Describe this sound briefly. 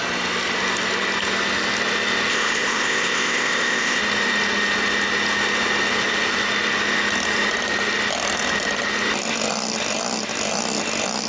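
Electric hand mixer whipping egg whites into meringue.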